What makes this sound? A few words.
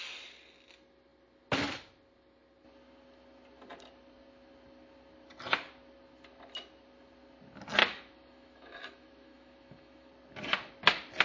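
angle grinder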